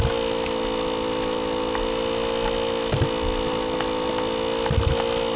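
Clicks of a computer mouse and keyboard in small clusters, just after the start, once about two and a half seconds in, and several near the end, over a steady electrical hum.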